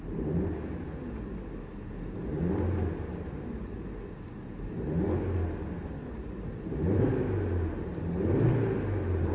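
Audi RS3 Sportback's 2.5 TFSI turbocharged five-cylinder engine on its stock exhaust, blipped again and again in neutral while standing, heard from inside the cabin. There are about seven revs, each rising and falling, reaching up to about 4,000 rpm.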